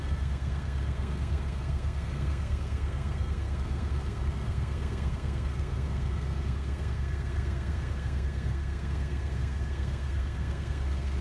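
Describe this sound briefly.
Tour helicopter heard from inside the cabin in flight: a steady, loud, deep rotor and engine rumble with a faint high whine held above it.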